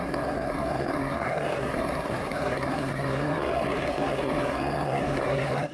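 Helicopter rotor and engine sound, a steady fast chopping over a low hum, which cuts off suddenly about five and a half seconds in.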